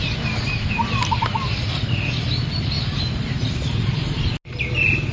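Birds chirping in short wavering calls, several in the first half and one more near the end, over a low steady background hum; the sound drops out for an instant just before five seconds.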